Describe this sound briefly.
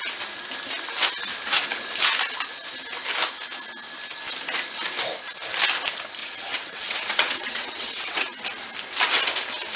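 American Staffordshire Terrier puppies and their mother moving about on a newspaper-lined floor: a steady rustling and crinkling of paper with many short, sharp clicks, and now and then small puppy whimpers.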